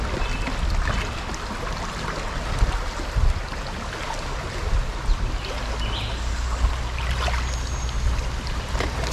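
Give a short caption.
River water lapping and trickling around a bamboo raft.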